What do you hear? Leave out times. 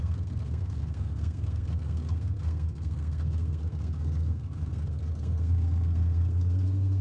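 Fox-body Mustang's 302 V8 with a B303 cam and GT40P heads.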